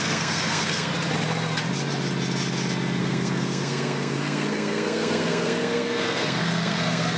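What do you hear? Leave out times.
Monster truck's engine heard from inside the cab, running steadily.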